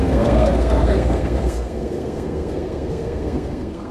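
Low rumble of the MAN KAT off-road truck driving, heard from inside the cab, with faint voices early on; the rumble drops away about halfway through, leaving a quieter steady noise.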